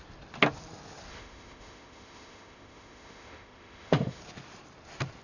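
Sharp clicks and taps of a plastic seasoning shaker being handled over a glass tabletop: the loudest about half a second in, two more around four and five seconds in, over a faint steady hiss.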